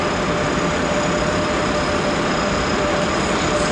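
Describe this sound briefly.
DB class 103 electric locomotive pulling out slowly: a steady drone with a thin high whine from its motors and running gear.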